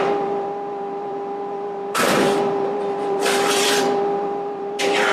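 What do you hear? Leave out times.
Stainless steel drawer sliding open and steel pans of cutlery being lifted and set down on a stainless steel counter.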